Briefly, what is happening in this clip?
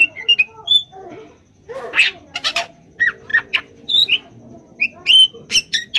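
Drongo singing a fast, varied string of short whistled notes mixed with harsh chatters and sharp clicks.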